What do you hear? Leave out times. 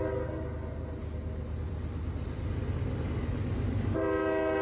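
Diesel locomotives of an approaching CSX double-stack freight train rumbling, steadily growing louder.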